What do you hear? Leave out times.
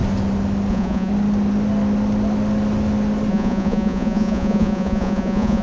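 Volvo B9TL bus heard from inside the saloon, its cooling fan giving a strong hoover-like whine over the engine and road noise.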